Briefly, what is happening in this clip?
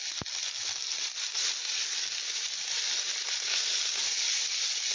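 Beef strips sizzling hard in hot butter in a cast-iron kazan.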